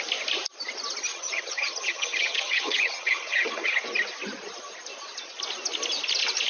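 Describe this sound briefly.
Birds chirping and trilling in irregular bursts over a steady background.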